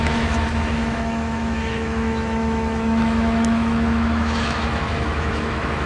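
Diesel power unit on the crane's crawler undercarriage running steadily: a low engine drone with a steady whine held over it.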